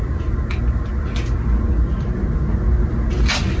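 Steady low rumble with a few light clicks and taps from a small plastic specimen tube and transfer pipette being handled, the sharpest click about three and a half seconds in.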